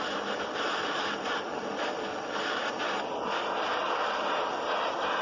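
Steady rushing hiss of a heat gun and a butane cartridge blowtorch heating a welded steel body panel, bringing it up to temperature for lead loading.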